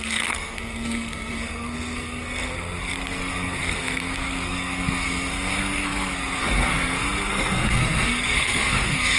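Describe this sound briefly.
Sea-Doo personal watercraft engine running steadily.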